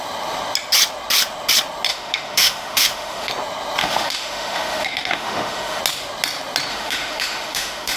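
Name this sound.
hammer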